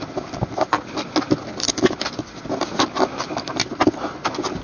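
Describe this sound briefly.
Small plastic LEGO pieces being handled and pressed together on a tabletop.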